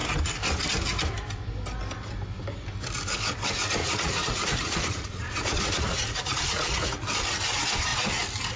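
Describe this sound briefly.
Plastic scraper scraping thick frost off the inside walls of a freezer: loud, continuous rasping broken by a few short pauses.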